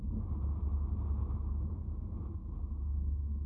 Mont-Saint-Guibert, Belgique - Architectural cables
This building is decorated with a strange external structure, made of cables. This is a recording of the wind onto the cables, with a contact microphone, and making nothing else. The wind produces strange drones.